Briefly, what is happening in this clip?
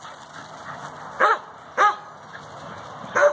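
A dog barking in play while the dogs chase each other.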